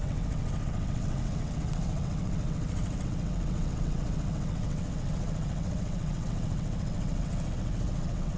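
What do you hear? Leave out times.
A sailboat's inboard auxiliary engine running steadily under way, an even low hum that does not change in pitch.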